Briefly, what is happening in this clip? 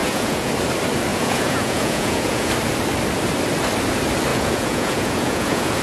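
Overflowing lake water pouring over a long low weir and rushing across the shallow flooded spillway: a steady, loud rush of water.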